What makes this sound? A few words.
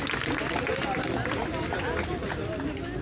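clapping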